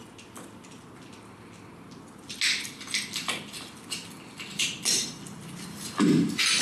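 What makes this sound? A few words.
debris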